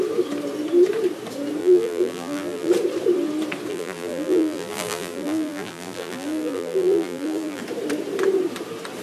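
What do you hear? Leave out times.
Domestic pigeons cooing continuously, many coos overlapping one another.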